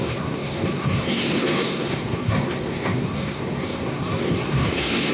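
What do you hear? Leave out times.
Automatic quad-seal vertical form-fill-seal packaging machine running in its cycle.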